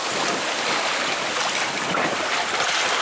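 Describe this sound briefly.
Sea rushing and splashing past the hull of a Halmatic 30 sailing yacht underway, with wind buffeting the microphone. The noise swells and eases.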